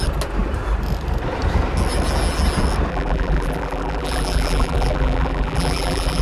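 A boat's engine running steadily, with wind and water noise over it.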